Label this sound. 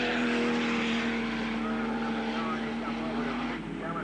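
race car engine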